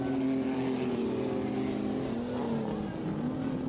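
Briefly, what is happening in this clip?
Several off-road race trucks' engines revving on a dirt track, their pitch rising and falling as they drive around the course.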